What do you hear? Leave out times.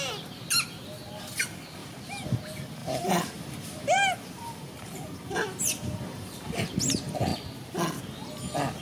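Long-tailed macaques calling: a string of short, arched, squeaky coos.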